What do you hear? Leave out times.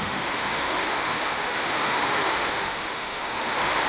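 Heavy rain pouring steadily during a night thunderstorm, recorded on a cellphone.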